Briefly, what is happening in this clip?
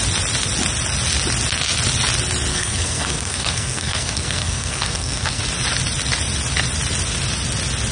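Sliced peppers and onions sizzling steadily on a hot Blackstone flat-top griddle, with scattered clicks of the metal spatulas.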